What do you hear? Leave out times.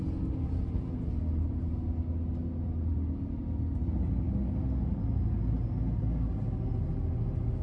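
Alexander Dennis Enviro300 single-deck bus heard from inside while driving: a steady engine and drivetrain drone with road rumble. Its pitch dips.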